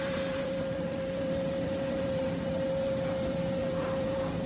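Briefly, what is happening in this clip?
Franklin HD145 CNC beam drill line running: a steady machine noise with a constant high whine.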